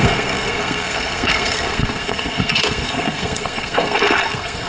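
Water lapping lightly against a boat's hull, with one sharp click a little under three seconds in and a brief splash about four seconds in.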